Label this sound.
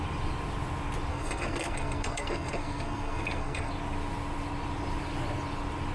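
car seat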